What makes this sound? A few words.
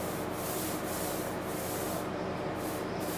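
membrane applicator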